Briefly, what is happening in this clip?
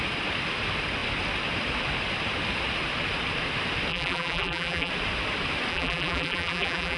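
Shallow stream rushing over flat rock ledges in small cascades: a steady, even hiss of flowing water.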